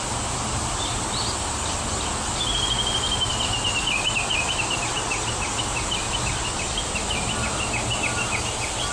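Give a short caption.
Birds chirping over a steady hiss.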